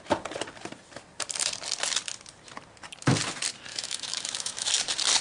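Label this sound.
foil wrapper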